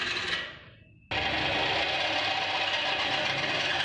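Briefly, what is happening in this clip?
Handheld electric drill boring into the metal frame of a lift door operator.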